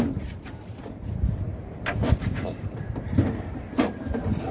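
Plastic knocks and scrapes from the back housing of a CRT television being handled and worked loose, with a sharp knock at the start and a few more about two, three and a half, and four seconds in.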